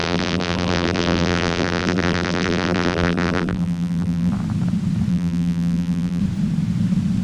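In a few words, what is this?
wind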